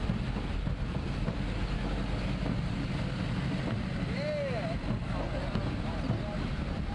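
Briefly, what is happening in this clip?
Wind buffeting the microphone in a steady low rumble, with a pickup truck rolling slowly past and faint voices.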